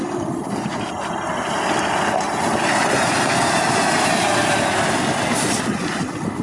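MAN fire truck's diesel engine and tyres as it drives slowly past, growing louder as it comes close about three and a half seconds in and then easing as it moves away. Wind on the microphone.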